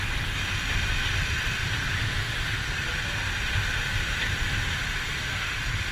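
Wind rumbling on the microphone over the steady running of a motorbike on the move.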